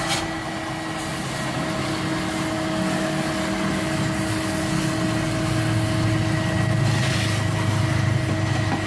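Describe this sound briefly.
Vacuum cleaner running steadily with a constant whine while its nozzle is worked over a van's carpeted cargo floor.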